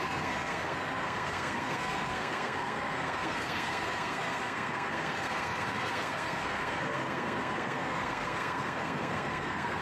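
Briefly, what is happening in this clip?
Ultra-high-pressure water jet of more than 750 bar blasting marine growth off a steel ship's hull: a loud, steady hiss and rush with a constant high whine running under it.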